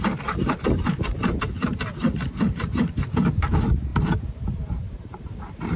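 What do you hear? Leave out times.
Farrier's rasp worked over a horse's hoof wall on a hoof stand, finishing a newly shod hoof.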